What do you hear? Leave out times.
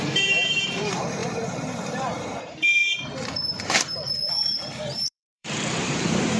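Busy street sounds: a crowd of people talking over traffic.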